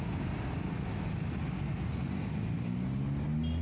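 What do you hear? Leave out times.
Road traffic passing close by: cars, motorcycles and small minibuses with their engines running.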